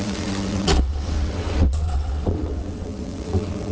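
Old Poijes & Wettermark traction elevator in operation: a steady machine hum is broken about a second in by a clunk and a low rumble, with two more clicks, before the hum comes back.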